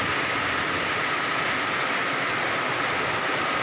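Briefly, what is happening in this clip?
Heavy rain falling steadily, a dense unbroken hiss, with a thin steady high tone running through it.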